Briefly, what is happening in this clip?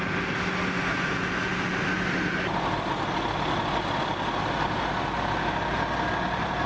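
Heavy diesel fire truck engines running steadily, a loud continuous drone with a steady whine.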